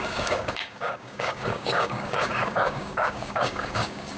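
Boston terrier panting in quick, even breaths, about two or three a second, with a single sharp click a little under a second in.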